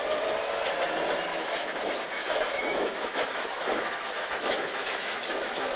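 Rally car heard from inside the cabin, driven at an easy, steady pace: the engine runs at a fairly even pitch under a constant clatter and rattle of the car's body and fittings.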